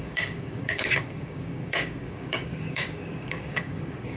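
A metal spoon stirring thick yogurt raita in a glass bowl, clinking against the glass about once every half second, each clink ringing briefly.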